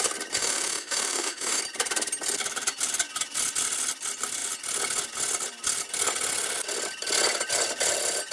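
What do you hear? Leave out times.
A hand-held turning tool cutting into a large log spinning on a wood lathe: a continuous rough scraping hiss of wood being cut, full of rapid, irregular clicks and rattles.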